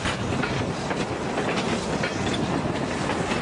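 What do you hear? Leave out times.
Santa Fe #3415, a Baldwin 4-6-2 Pacific steam locomotive, passing close by.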